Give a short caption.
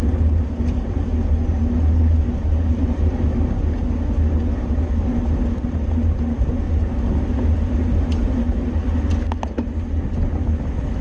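Steady low rumble of wind on the microphone of a camera moving with a racing bicycle, with road and tyre noise beneath it and a few faint clicks.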